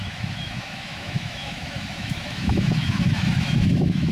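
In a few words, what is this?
wind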